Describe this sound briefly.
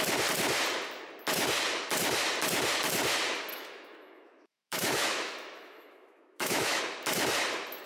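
Firearm shots fired in quick strings, several shots each, every shot ringing out and fading. The strings break off abruptly several times, as in a string of separate range clips.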